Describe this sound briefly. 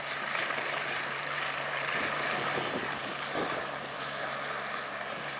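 AgustaWestland AW109SP Grand New helicopter hovering and lifting off at close range, its twin Pratt & Whitney PW207C turboshafts and main rotor running loud and steady.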